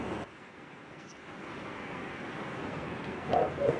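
Steady outdoor ambient noise, an even wash, with a faint high chirp about a second in and two brief louder sounds near the end.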